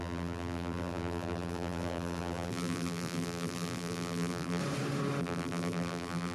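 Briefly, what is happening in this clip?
Farm tractor engines working in the field under load, in a string of short clips cut together, so the engine note changes suddenly several times.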